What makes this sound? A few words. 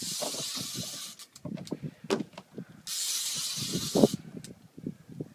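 fishing reel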